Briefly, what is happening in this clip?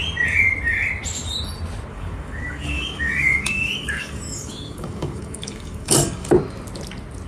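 Wet squelching and light clicks of hands rubbing marinade into a raw whole chicken on a metal tray, with small birds chirping in two spells.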